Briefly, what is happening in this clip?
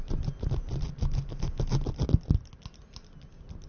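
Hand hair clippers clicking in quick runs of snips, worked right against the microphone's fur cover so the clicks come with a low rustling rumble.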